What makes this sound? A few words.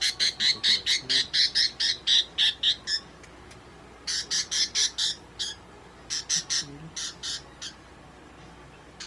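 budgerigar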